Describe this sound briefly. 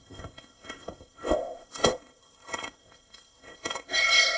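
Crunching and chewing of crispy breadcrumb-coated fried noodle nuggets, irregular crackles and soft thuds.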